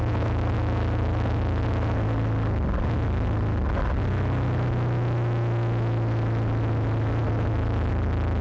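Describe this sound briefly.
Motorcycle engine running at road speed under steady wind rush, heard from a camera riding on the bike.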